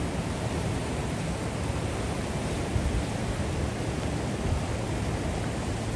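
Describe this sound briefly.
Waterfall and rapids running high, with white water rushing steadily over the rocks.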